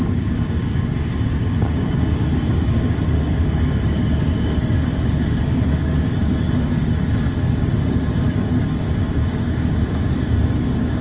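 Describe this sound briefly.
Steady in-cabin noise of an Airbus A350-900 climbing after takeoff: the low rumble of its Rolls-Royce Trent XWB engines and airflow over the fuselage, with a few faint steady whining tones above it.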